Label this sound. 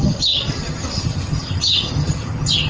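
rooster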